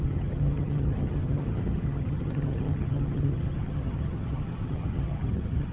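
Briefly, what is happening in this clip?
Wind rushing over the microphone and the rumble of mountain bike tyres rolling over a rough, patched lane, a steady low noise.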